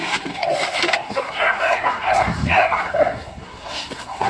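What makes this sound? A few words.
dog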